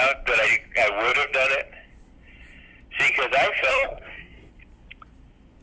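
Speech only: a man talking in two short stretches with pauses between, the voice thin as if heard over a telephone line.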